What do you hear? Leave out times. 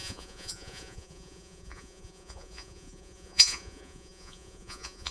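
Metal parts of a Stihl 025 chainsaw engine, the crankshaft and a crankcase half, knocking and clinking against each other and the bench as they are handled.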